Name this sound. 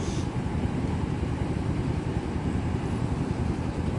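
rumble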